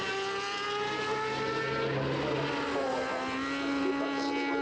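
Racing motorcycle engines at high revs: the note climbs slowly for about two seconds, drops near three seconds, then holds a lower, steady note.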